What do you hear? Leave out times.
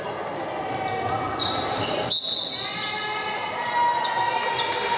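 A handball bouncing and knocking on a wooden sports-hall floor during play, with players and spectators calling out, echoing in a large hall.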